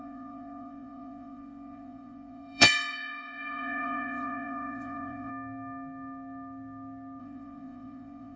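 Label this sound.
bell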